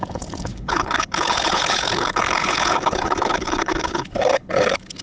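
Hand file rasping across a rusty iron part. Long scraping strokes with brief breaks give way, near the end, to a few short strokes.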